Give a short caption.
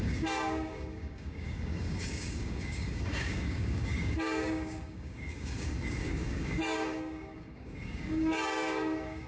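Train horn sounding four blasts over a steady low rumble, the last two close together, in the grade-crossing pattern.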